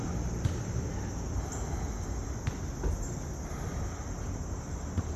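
Steady, high-pitched drone of insects such as crickets over a low rumble, with a few faint knocks.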